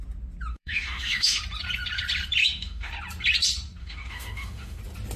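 Budgerigars chattering, starting about a second in, with three loud, sharp squawks over the next three seconds, then softer chatter.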